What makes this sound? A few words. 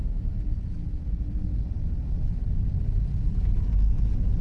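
car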